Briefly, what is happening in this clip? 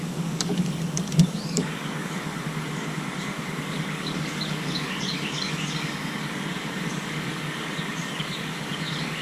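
Wild birds calling.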